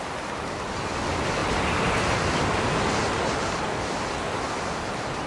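Rushing noise of a large flock of ducks taking off from the water, wings beating and water splashing, swelling about one and a half seconds in and then easing off.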